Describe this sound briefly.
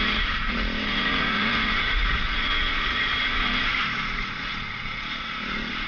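Dirt bike engine running as it rides over a rough, muddy trail. The engine note rises and falls with the throttle, and there are a few sharp knocks.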